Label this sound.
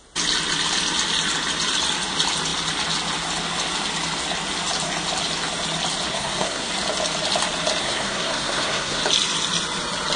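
faucet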